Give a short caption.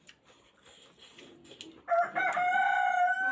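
Soft clicks and smacks of people eating by hand.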